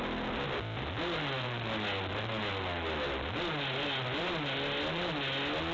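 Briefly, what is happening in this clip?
Small engine of a radio-controlled car running hard as it drives.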